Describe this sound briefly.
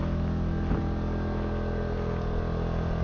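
Small portable generator's engine running at a steady speed, a constant even hum.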